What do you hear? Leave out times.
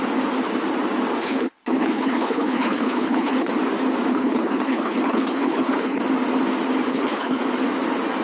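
Graphite pencil shading on paper, the lead rubbed back and forth in a steady, continuous scratching.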